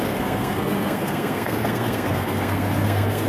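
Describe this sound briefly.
Shallow creek water running steadily over stones, a constant rushing noise close to the microphone.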